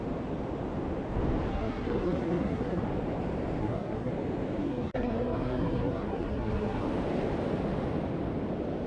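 Sea surf washing in steadily, with wind on the microphone; the sound cuts out for an instant twice.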